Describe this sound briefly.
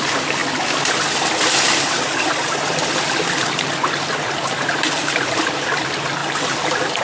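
Shallow stream running over rocks, a steady rush and trickle of water, with scattered sharp clicks.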